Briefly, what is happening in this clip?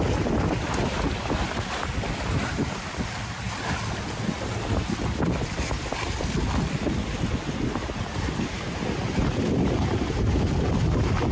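Strong wind buffeting the microphone in gusts, over the wash of choppy, whitecapped bay water.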